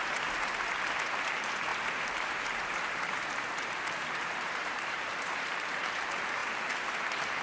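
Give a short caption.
Concert audience applauding.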